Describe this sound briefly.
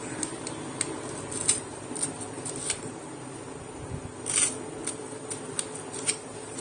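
Utility knife blade cutting and scoring through thin cardboard in short, irregular strokes.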